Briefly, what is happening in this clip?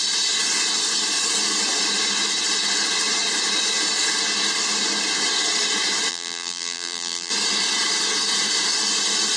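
Hornby OO gauge model steam locomotive running on its track, a steady whirring hiss of the electric motor and gears with the wheels rolling, swelling and easing a little.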